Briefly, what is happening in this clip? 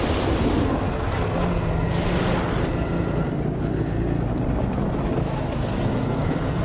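Ride noise from a Volcon Grunt electric off-road motorcycle on a dirt forest trail: a steady rumble of tyres over the ground and wind on the microphone, with no engine note.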